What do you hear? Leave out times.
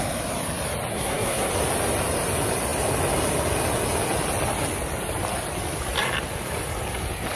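Floodwater swirling down a freshly unclogged street storm drain, a steady rushing with a few short knocks, with wind buffeting the microphone.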